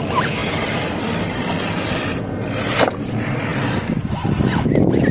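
Radio-controlled scale crawler truck with a Jeep Comanche body crawling over rocks: its small electric motor and gears running, with a continuous mechanical hiss and a few light clicks, getting louder near the end.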